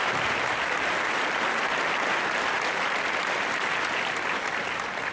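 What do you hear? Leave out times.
A large crowd applauding.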